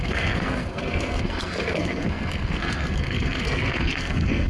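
Mountain bike rolling over a dirt singletrack: a steady low rumble from the tyres and ground, with scattered clicks and rattles from the bike.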